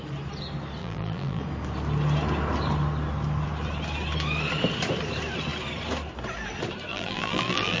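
Battery-powered ride-on toy Ford Ranger driving over brick pavers: its electric drive motors give a steady low hum, and its plastic wheels click and knock over the paving. The motor hum stops about six seconds in.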